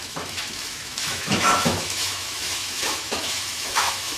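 Fried rice with chicken and onion sizzling in a nonstick frying pan as a wooden spatula stirs and turns it, with repeated scrapes of the spatula against the pan.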